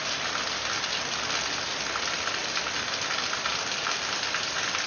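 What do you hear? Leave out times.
Heavy rain falling steadily on trees and a yard: an even, dense hiss with many small ticks of drops striking.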